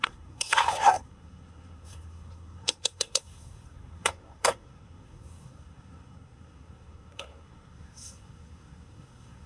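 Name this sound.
canteen cup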